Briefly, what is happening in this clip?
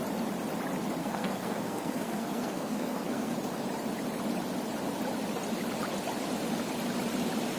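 Small river current flowing and splashing lightly around a half-submerged snag: a steady, soft rush of water.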